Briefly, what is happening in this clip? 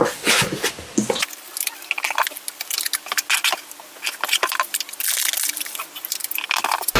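Clear cellophane treat bags crinkling and kraft cardboard gift boxes being handled and folded, in irregular bursts of rustling with short pauses.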